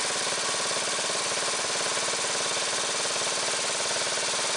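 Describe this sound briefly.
Ransomes Matador mower's single-cylinder JAP petrol engine running steadily, having just started.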